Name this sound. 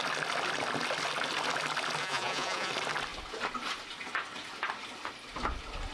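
water tap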